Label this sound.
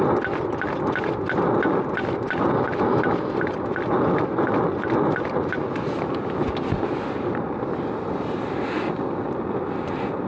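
gas stove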